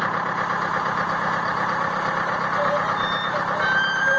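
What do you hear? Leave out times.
A 1948-53 Dodge cab-over truck's engine idling steadily as the truck backs slowly off a trailer and down its ramps.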